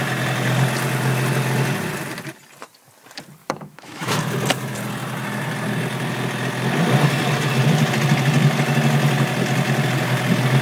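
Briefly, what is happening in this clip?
2006 Yamaha 15 hp two-cylinder two-stroke short-shaft outboard (15FMH) running in a water test tank, its exhaust churning the water.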